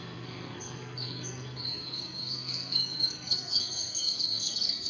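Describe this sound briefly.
Green parrots calling.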